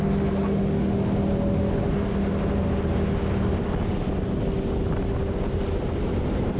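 Small outboard motor on an aluminium jon boat running at speed, a steady drone, with water rushing along the hull and wind on the microphone.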